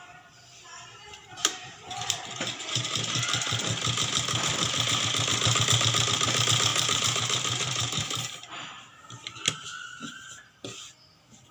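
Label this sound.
sewing machine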